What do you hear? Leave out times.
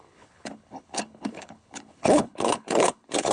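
Irregular metal clanks and knocks as a steel wheel hub with spacers is worked onto a hay rake's axle.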